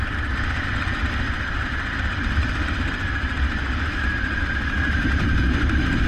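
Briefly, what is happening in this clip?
Wind rushing over a helmet camera's microphone during a descent under an open parachute.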